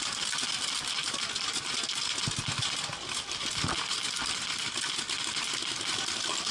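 Dense, irregular popping of many paintball markers firing across the field, a steady crackle of shots.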